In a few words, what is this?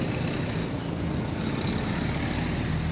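vehicle engine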